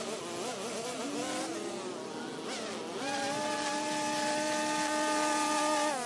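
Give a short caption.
Two-stroke gas string trimmer running at high revs while cutting grass.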